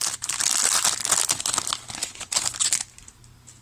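Foil wrapper of a trading-card pack being torn open and crinkled by hand, a dense crackling that stops about three seconds in.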